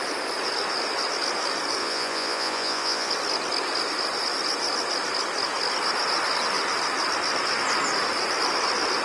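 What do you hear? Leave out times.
A chorus of insects chirring in a steady, fast-pulsing high trill over a soft, even background hiss.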